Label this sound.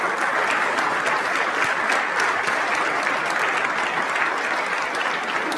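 applause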